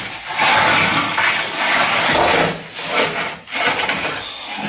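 A baker's peel scraping and sliding across the brick floor of a wood-fired oven as loaves are moved, in a few rough strokes, the longest through the first three and a half seconds and a shorter one near the end.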